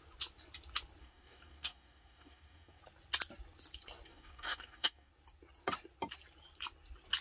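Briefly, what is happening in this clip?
Close-up chewing of braised pork spareribs and rice.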